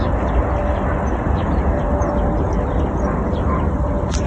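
Short, faint bird chirps over a steady low rumble and a faint steady hum.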